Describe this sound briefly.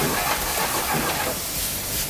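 Pork, bamboo shoots and shiitake sizzling in a frying pan over a gas burner as they are stirred with chopsticks, with a steady hiss of steam just after the liquid seasonings have gone in.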